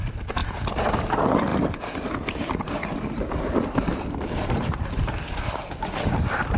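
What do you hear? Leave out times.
Mountain bike rolling fast down a loose, rocky trail: tyres crunching over stones, with a constant irregular clatter of small knocks and rattles from the bike as it hits the rocks.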